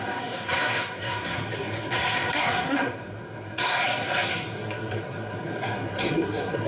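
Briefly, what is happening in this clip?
Kitchen work at a stove.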